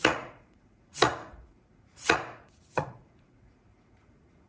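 Kitchen knife cutting through potatoes and striking a wooden cutting board: four sharp knocks about a second apart, the last one coming a little quicker, then nothing more.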